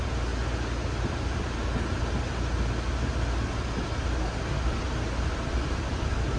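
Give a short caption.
Interior of a new MBTA Orange Line subway car.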